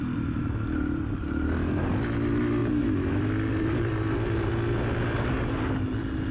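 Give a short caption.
Yamaha dirt bike engine running under way, its pitch rising and falling several times as the throttle opens and closes.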